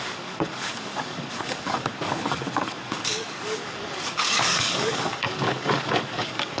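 Kitchen work sounds: scattered knocks, taps and clinks of utensils and dishes, with a brief rustling hiss about four and a half seconds in and a sharp knock right after it.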